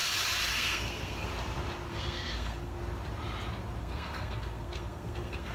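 A forceful exhale of a large vape cloud: a loud breathy hiss lasting about a second, then a few faint short breaths.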